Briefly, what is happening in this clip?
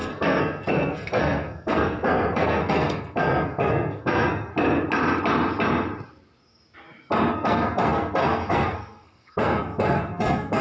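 Hammering.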